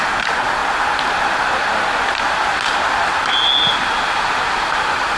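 Sharp slaps of a beach volleyball being struck by hands and arms during a rally, half a dozen contacts with the loudest about three seconds in, over steady outdoor background noise. A brief high whistle sounds about three and a half seconds in.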